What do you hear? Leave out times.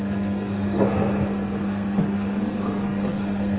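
A steady low electrical hum, with a few faint ticks and scratches now and then.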